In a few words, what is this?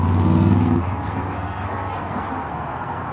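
engine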